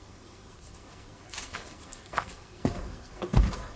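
Soft outdoor background at first, then footsteps and handling knocks coming close to the microphone, growing louder over the second half, with two heavier low thumps near the end.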